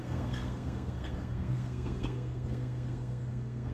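A motor vehicle engine running steadily on the road, a constant low hum over traffic noise, with a few faint clicks in the first half.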